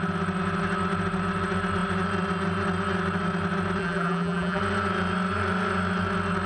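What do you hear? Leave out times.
Multirotor drone's motors and propellers heard from its own onboard camera: a loud, steady whir with several fixed pitches that does not change.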